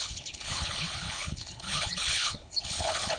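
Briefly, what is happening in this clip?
Wet mortar being scraped and smoothed along the top of concrete blocks, in about six separate rasping strokes.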